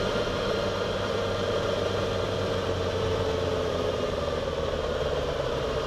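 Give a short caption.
Yamaha XJ6F's 600cc inline-four engine running on the move.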